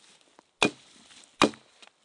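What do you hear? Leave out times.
Homemade axe chopping into a dead, weathered fallen log.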